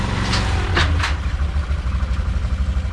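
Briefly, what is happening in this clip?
Can-Am X mr ATV engine running and revving in short bursts as the quad is driven up onto a small flatbed trailer, with a few sharp knocks along the way.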